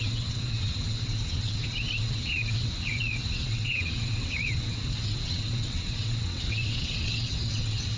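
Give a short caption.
Bald eagles squeeing: several short runs of quick, high squealing notes, over a steady hum and insect drone.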